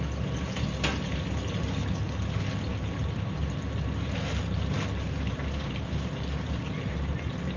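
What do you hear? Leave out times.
Food frying in oil in a pan under a mesh splatter screen: a steady sizzle over a low, steady hum, with a couple of light clicks.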